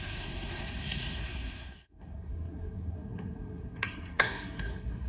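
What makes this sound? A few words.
shower spray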